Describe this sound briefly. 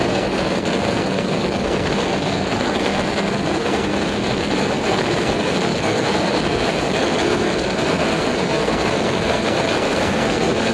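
Onboard sound of an open-top race car at speed on track: the engine running hard under a heavy, steady rush of wind over the microphone, its note drifting slowly up and down.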